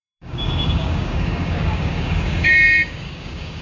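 Low, steady rumble of stalled highway traffic, with one vehicle horn honk of about half a second near three seconds in, the loudest sound.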